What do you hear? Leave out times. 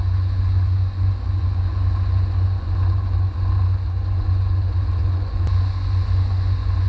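Flight Design CT2K ultralight running fast along the runway, heard from a camera mounted outside under the wing: a steady, loud low rumble of wind on the microphone together with the engine and propeller drone.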